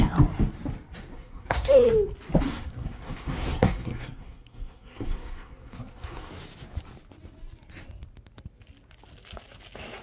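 A dog tugging at a toy: rustling, scuffing and handling noises as the toy is pulled, with a short falling squeal about two seconds in.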